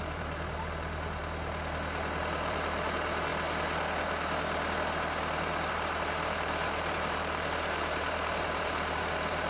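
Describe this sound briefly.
Pulling tractor's engine idling steadily, a deep, even hum, while it sits at the sled waiting to be hooked up for a pull.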